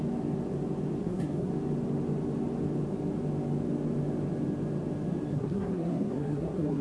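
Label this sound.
train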